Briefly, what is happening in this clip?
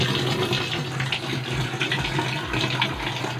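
Water pouring steadily from a hose into the wash tub of a twin-tub washing machine, filling it to test whether the repaired drain seal still leaks.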